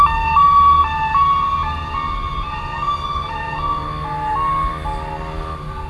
Keelung, Taiwan - Emergency ambulance
Emergency ambulance, Sony PCM D50 + Soundman OKM II
基隆市 (Keelung City), 中華民國